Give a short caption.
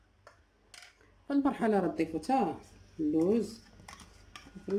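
A metal spoon scraping chocolate dessert cream out of plastic pots and clinking against a stainless steel bowl of whipped cream: repeated scrapes and taps, with short squeaky scrapes that rise and fall in pitch.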